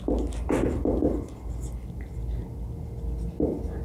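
Marker pen writing on a whiteboard: a few short scratchy strokes in the first second and a half, then a quieter stretch, and one more stroke near the end.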